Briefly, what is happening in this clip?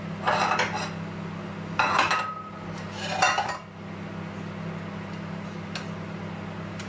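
Tongs clinking and scraping against a stainless steel frying pan and plate as rib eye steak and tomatoes are turned and lifted out.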